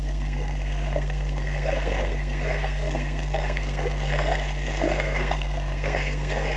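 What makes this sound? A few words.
water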